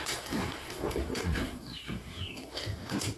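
A long wooden spoon knocking and scraping irregularly against the inside of a large aluminium pot while stirring thick, cooking green-corn porridge. A bird gives two short chirps about halfway through.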